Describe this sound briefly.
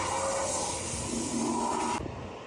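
Compressed-air spray gun hissing steadily as it sprays a coating onto a ceramic toilet. The hiss changes abruptly several times.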